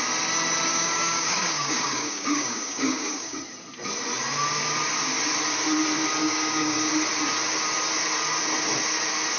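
Countertop blender running on a thin egg-and-oil mayonnaise mixture, which has not yet thickened. The motor note dips briefly about three and a half seconds in, then runs on steadily.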